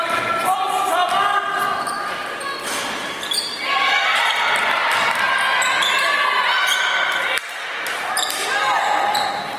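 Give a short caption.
Basketball game in a gymnasium: a ball being dribbled and bouncing on the hardwood floor while players and spectators call out and shout, the sound echoing around the hall.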